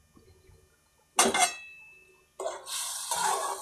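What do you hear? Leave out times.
A metal fork and a slotted steel spatula knocking on and scraping around the inside of a metal cooking pot while stirring a wet onion-tomato paste into frying liver.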